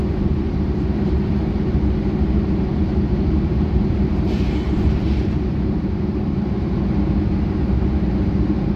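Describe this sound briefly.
Scania N94UB single-deck bus under way, heard from inside the saloon: the rear-mounted diesel engine runs with a steady low drone, mixed with road and body noise.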